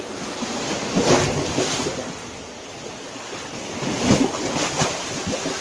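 Small waves of a calm sea lapping and washing on the shore, with a few louder washes about a second in and again after four seconds.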